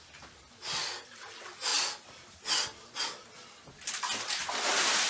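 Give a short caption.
A man takes four short, sharp breaths as he lowers himself into the ice-cold water of a plunge font.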